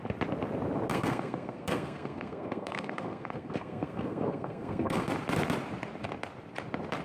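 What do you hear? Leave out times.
Aerial fireworks display: many shells bursting in close succession, a continuous run of bangs and crackling with no letup.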